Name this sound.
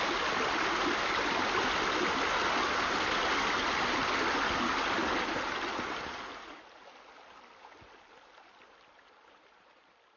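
water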